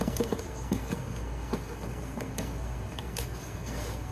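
Light clicks and taps of hands handling a hard plastic RC car body: a quick cluster in the first second, then single clicks spaced out over the rest, over a low steady hum.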